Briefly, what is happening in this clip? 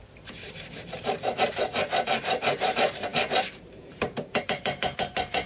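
Small ball-pein hammer tapping rapidly around the edge of gasket paper laid on the cylinder's metal flange, cutting out a cylinder gasket.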